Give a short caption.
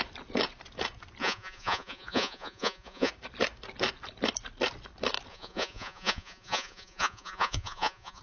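Close-miked crunchy chewing and biting of jellyfish.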